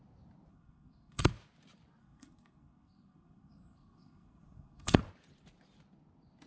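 Two shots from a CO2 pellet pistol, about three and a half seconds apart, each a sharp crack followed by a few faint ticks. Faint bird chirps sound in the background.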